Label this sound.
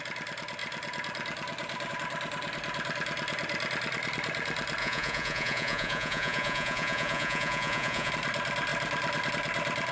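flame licker engine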